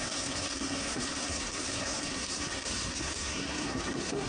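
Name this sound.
frying noodles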